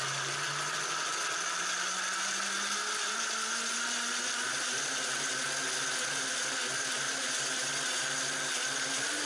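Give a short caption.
Vitamix blender running on its smoothie program, blending fruit, spinach and ice into a smoothie.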